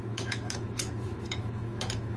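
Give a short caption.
Irregular sharp metallic clicks and clinks as a steel bar is worked in the head of a Schaublin SV52 milling machine to unclamp it for swinging around.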